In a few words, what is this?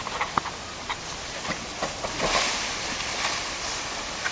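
footsteps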